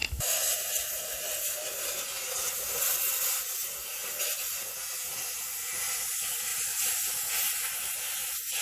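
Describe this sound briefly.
Sharp hammer taps on a steel car subframe.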